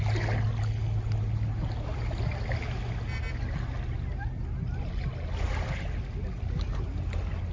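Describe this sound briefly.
Seashore ambience: small waves lapping at a rocky shore with wind on the microphone, over a steady low hum, and a couple of brief swells of noise.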